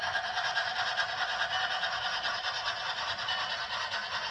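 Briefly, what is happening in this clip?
On30 model trains running on the layout: a steady rattle of small wheels on the track.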